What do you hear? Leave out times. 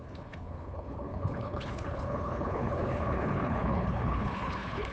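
Person wading into shallow ditch water.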